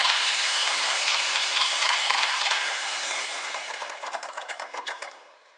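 1967 Chevrolet Camaro V8 firing on gasoline poured into the carburettor: it runs rough for a few seconds, then sputters in quick uneven pulses and dies about five seconds in. It is running only on the poured-in fuel, which the owner takes to mean not enough gas is getting in to keep it running.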